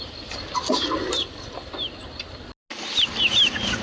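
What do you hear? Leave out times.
Young chickens foraging, with soft low clucks and many short, high, falling peeps.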